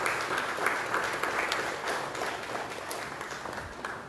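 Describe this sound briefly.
Small audience applauding.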